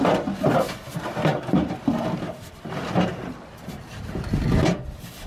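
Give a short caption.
Griddle in its black carry case being shoved into a pickup bed.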